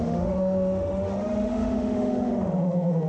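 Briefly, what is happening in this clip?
Brushless motors of a 5-inch FPV racing quadcopter (EMAX ECO II 2306, 1900KV, on 4S) whining with three-blade props, heard from the camera on the quad.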